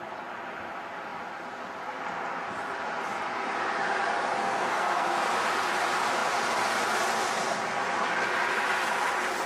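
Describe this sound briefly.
City street traffic.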